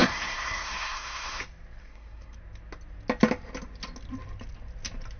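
Tap water running onto gamtae seaweed in a stainless steel colander as it is rubbed and rinsed by hand. About two seconds in the stream stops and gives way to splashes and knocks of hands sloshing the seaweed in a bowl of water. The running water returns near the end.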